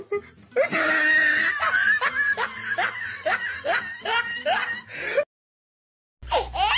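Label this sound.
laughter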